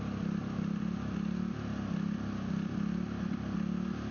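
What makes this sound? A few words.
lawn tractor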